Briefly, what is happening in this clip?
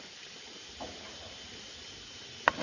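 Freshwater mussel shells clacking against each other and against a woven bamboo basket as they are put in by hand.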